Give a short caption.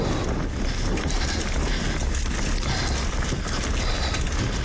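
Wind buffeting the microphone as a mountain bike descends a rocky dirt trail at speed. Tyres crunch over loose stones and the bike rattles over the bumps throughout.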